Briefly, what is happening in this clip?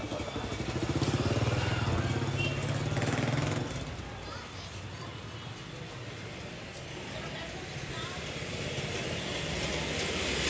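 Street sound in a narrow market lane.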